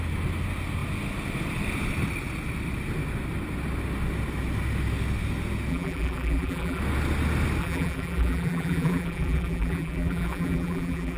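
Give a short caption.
Honda VFR800's V4 engine heard muffled through a helmet-mounted camera case.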